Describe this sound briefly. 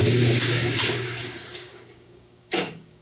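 Shenwai bench lathe switched on with a click.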